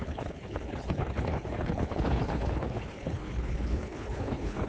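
Modified open-top jeep on oversized off-road tyres driving, its engine running loudly and steadily with most of the sound in the lows.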